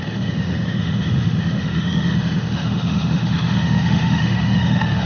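Bass boat's Mercury Pro XS outboard idling at the dock, a steady low hum with a faint thin whine above it, growing gradually louder.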